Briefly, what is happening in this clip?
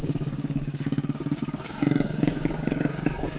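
Small motorcycle engine running at low speed as the bike, heavily loaded with sacks and grass, passes close and pulls away.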